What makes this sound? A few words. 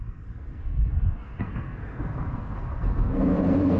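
vehicle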